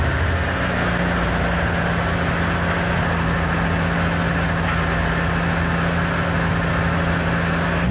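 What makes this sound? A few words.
car engine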